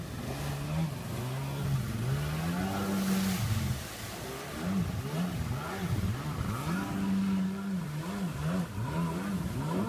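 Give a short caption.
Stand-up jet ski engine revving up and down over and over as the rider throws it through tight spins.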